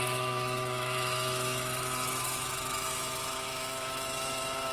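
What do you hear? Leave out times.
Large radio-controlled scale model Bell 47G helicopter in flight, its engine and rotors making a steady pitched hum.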